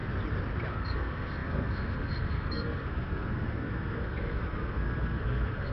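Steady outdoor rumble, like wind on the microphone, with a small bird's short high chirps repeating in little clusters.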